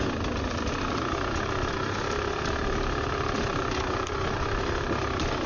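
Rieju MR300 enduro motorcycle's two-stroke engine running steadily at low revs, with a low rumble underneath and a few light clicks.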